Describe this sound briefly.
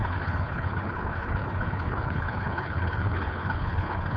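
Honda Varadero XL1000's V-twin engine running steadily while riding.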